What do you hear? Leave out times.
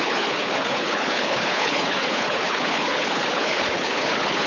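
Middle Fork of the Gila River rushing steadily, running high and deep with a strong current, too dangerous to wade across.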